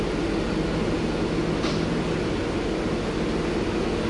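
New York City Subway 4 train standing in the station, its car equipment and air conditioning giving a steady loud hum, with two short faint hisses.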